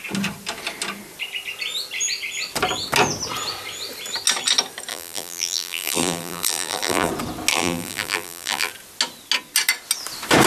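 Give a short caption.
Metal clicks and knocks of spanners working on a Land Rover Series 1's front axle and spring fittings, scattered irregularly.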